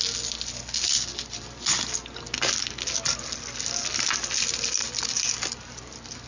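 Beaded costume jewelry clicking and rattling as pieces are handled, with irregular small clicks and some rustling.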